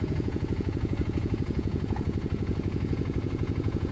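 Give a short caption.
Single-cylinder horizontal diesel engine of a two-wheel walking tractor idling with a steady, rapid, even chug.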